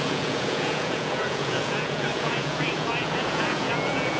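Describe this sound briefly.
A pack of 358 dirt-track modified race cars, small-block V8s, running hard around the oval.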